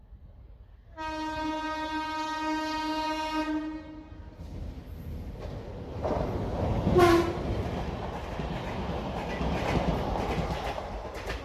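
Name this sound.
train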